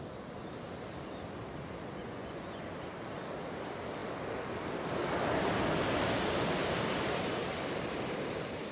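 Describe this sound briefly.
Ocean surf breaking on a sandy beach.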